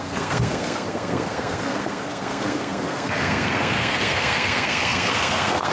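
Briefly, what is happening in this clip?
Steady rushing noise of water and wind, swelling into a loud wash of spray as a Land Rover Defender drives through a flooded ford.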